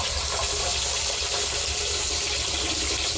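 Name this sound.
pouring water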